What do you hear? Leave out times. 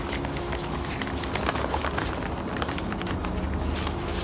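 Rustling of the chair's fabric seat and several sharp clicks as it is pulled down over the folding chair's pole frame.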